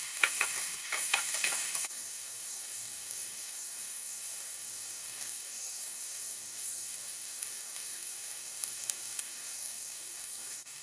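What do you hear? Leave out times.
Chopped onions dropped into hot oil and frying in a pan.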